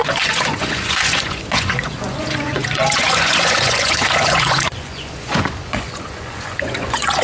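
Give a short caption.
Kitchen knife slicing cucumber on a wooden cutting board.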